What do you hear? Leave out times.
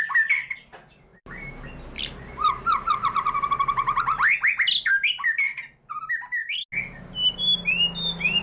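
White-rumped shama (murai batu) singing loudly.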